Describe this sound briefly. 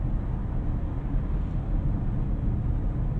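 Cabin noise inside a 2023 Bentley Flying Spur Speed cruising on a freeway: a steady low rumble of tyres and its twin-turbocharged W12, well muted by the insulation. A few brief low thumps stand out.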